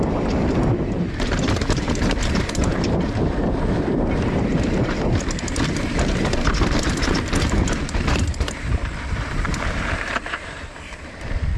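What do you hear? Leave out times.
Wind buffeting a bike-mounted action camera's microphone while a mountain bike's tyres run fast over a dirt trail, with many small clicks and knocks from the rough ground and the bike.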